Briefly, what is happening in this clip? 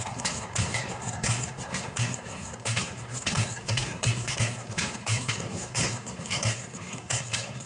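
Antique stationary gas engines running, a quick, uneven stream of sharp exhaust pops and clicks over a low engine note.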